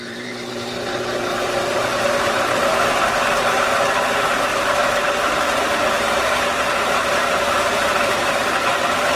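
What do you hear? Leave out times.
A 4x6 horizontal metal-cutting band saw, driven by a treadmill DC motor, sawing through a metal round bar at a pretty slow blade speed: a steady rasping cut over the hum of the motor and drive.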